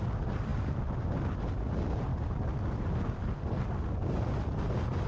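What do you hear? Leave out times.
Strong wind buffeting the microphone of a camera on a car at highway speed, a steady low rumble mixed with tyre and road noise.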